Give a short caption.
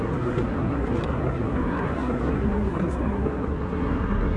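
City street ambience: road traffic running steadily past, mixed with indistinct voices of passersby.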